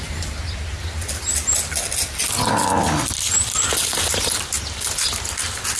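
A dog makes a short low vocal sound about halfway through. Light clicks and patter follow, with a few faint bird chirps over a steady low background hum.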